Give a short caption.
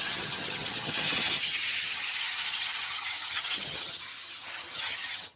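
Compressed air hissing loudly from a blow gun on a coiled air hose.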